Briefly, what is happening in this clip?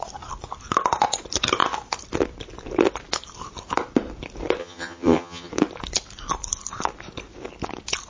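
Close-up crunching as a person bites into and chews a hard, brittle piece.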